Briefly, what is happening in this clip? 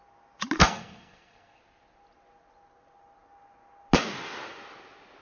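Homemade firework ball shell fired from a mortar: a faint hiss.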